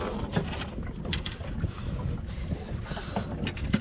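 Wind buffeting the microphone in a steady low rumble, with a few light clicks and knocks.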